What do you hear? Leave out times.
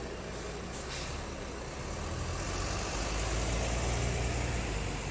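City bus's diesel engine running as the bus pulls away.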